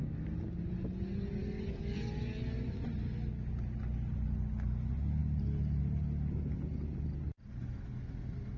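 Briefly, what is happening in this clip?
Sports car engines running as cars pull slowly past.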